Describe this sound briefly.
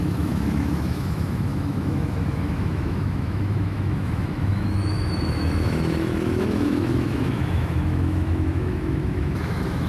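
Busy street traffic.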